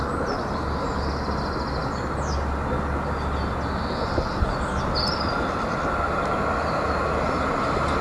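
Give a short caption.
Alstom Citadis Luas tram approaching on its rails.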